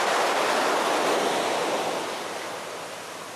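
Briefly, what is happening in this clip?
Sea waves breaking over shore rocks and washing up a sandy beach.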